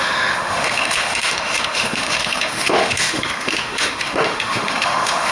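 Handling noise as a power cord and its fitting are fed into an electrical box: many small clicks and rubbing, with two louder knocks about three and four and a half seconds in.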